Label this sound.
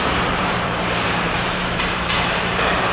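ice skates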